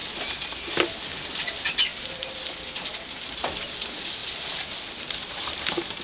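Pet rats feeding at a bowl and moving over wood-shaving bedding: scattered small clicks and rustles, with a few sharper clicks.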